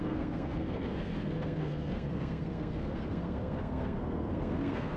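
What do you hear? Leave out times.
Off-road motorcycle engine running while riding a dirt trail, its note rising and falling with the throttle.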